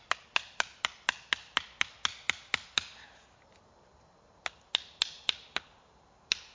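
Hatchet striking the top of a split wooden stake, driving it into the ground to brace a log: sharp knocks about four a second. A run of about a dozen, a pause of about a second and a half, five more, then another run starting near the end.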